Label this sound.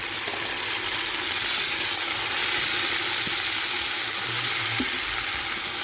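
frying food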